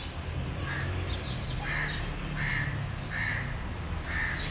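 A bird calling repeatedly outdoors: about six short calls, one roughly every second, over a steady low background hum.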